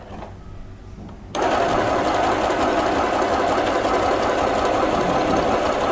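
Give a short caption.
Huafeng FHSM-618 household sewing machine running steadily as it sews a zigzag stitch through fabric.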